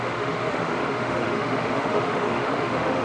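Steady whirring hum of a ventilation fan, even throughout with no change.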